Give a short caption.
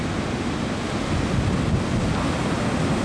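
Surf washing in and draining back over a sand beach: a steady rushing of breaking waves and foam.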